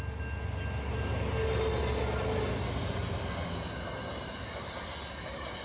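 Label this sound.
freight train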